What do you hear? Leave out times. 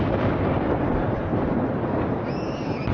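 Aerial firework shells bursting.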